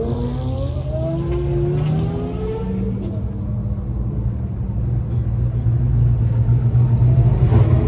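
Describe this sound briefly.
Sports cars driving off one after another. A Porsche 911 accelerates away.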